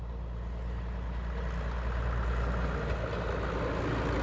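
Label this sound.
train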